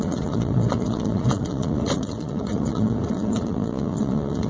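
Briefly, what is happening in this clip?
Inside a car driving slowly over a snowy track: a steady low rumble of engine and tyres.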